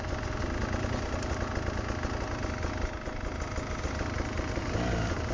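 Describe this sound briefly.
Sherco 300 enduro motorcycle engine run hard in short, uneven revving bursts as the bike picks its way up a steep trail, with another dirt bike running ahead.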